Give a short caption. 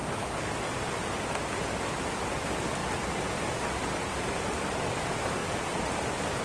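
Heavy rain falling in a steady, dense hiss.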